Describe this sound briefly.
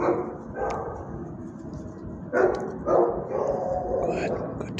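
Dogs barking in repeated short bursts that come in clusters, on and off throughout.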